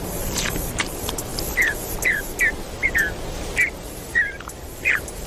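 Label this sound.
animal chirps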